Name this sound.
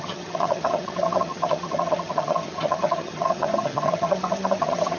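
vibrating glass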